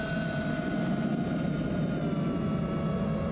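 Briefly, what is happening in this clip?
Brushless motors and propellers of an Eachine Wizard X220 racing quadcopter in flight, picked up by the camera on board: a steady electric whine that drifts slightly in pitch with the throttle, over a rush of prop wash and wind.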